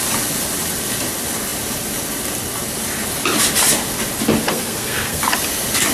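Ground chuck in a frying pan giving a low, steady sizzle as it starts to cook, with a few short clicks and rattles as seasoning is shaken over it.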